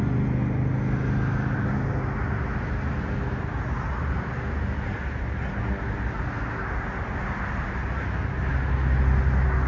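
Steady outdoor rumble and hiss, growing louder about nine seconds in.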